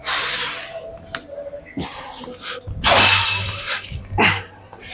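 A man's hard, forceful exhales in short bursts during weighted squat jumps, with dull thuds from the landings; the loudest burst and thud come about three seconds in.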